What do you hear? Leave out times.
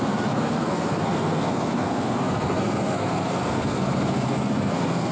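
Auto-rickshaw engines running as three-wheelers drive through shallow floodwater, over a steady rush and splash of churned water. The engine hum swells and fades several times as vehicles pass.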